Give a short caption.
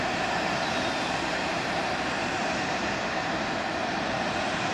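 Cessna Citation X business jet's twin Rolls-Royce AE 3007 turbofan engines heard steadily as it climbs away after takeoff, a constant jet roar with the high hiss slowly swelling and fading.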